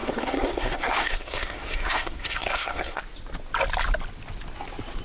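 Footsteps squelching through wet mud, with irregular wet sloshing bursts, a few a second.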